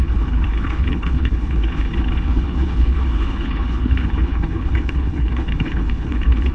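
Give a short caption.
Wind rushing over a camera mounted on a hang glider's wing in flight.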